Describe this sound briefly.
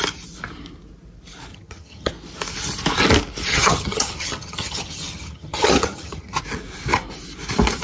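Apple Watch cardboard packaging being handled: card inserts sliding and lifting out of the box, paper and plastic wrapping rustling and tearing, with many sharp clicks and taps in irregular spurts.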